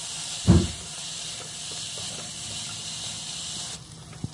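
Sliced onions sizzling in hot oil in an aluminium pressure cooker, a steady high hiss, with the spatula knocking once against the pot under a second in. The hiss cuts off abruptly near the end.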